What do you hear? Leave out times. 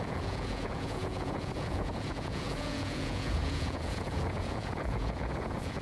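A motorboat under way: a steady low rumble of wind buffeting the bow-mounted microphone, with water washing along the hull and the Mercury 135 Optimax outboard running at a slow cruise beneath it.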